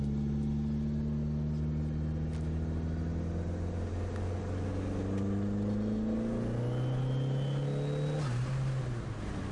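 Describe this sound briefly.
PT Cruiser GT's turbocharged 2.4-litre four-cylinder engine accelerating under boost, heard from inside the cabin.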